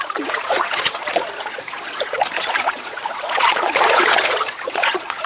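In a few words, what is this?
water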